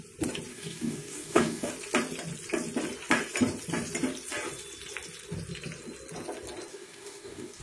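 Mustard seeds, cumin, dried red chillies and garlic sizzling in hot oil in a nonstick pan for a tempering. The sizzle is steady, with sharp clicks and pops through the first half as the pan is stirred with a spoon.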